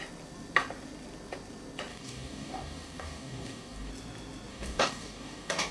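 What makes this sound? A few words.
frying pan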